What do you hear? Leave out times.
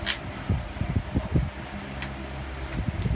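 Steady low hum of a fan or air conditioner, with a handful of short sharp clicks and taps from sleeved trading cards being handled and set down on a playmat.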